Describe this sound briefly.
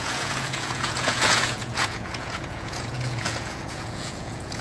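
Bubble wrap and crumpled packing paper crinkling and rustling as they are pulled off a long sword.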